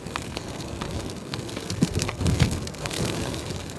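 Large bonfire of freshly cut green logs burning in the wind: a steady rush of flame dense with sharp crackles and pops from the wood, with a low rumble swelling in the middle.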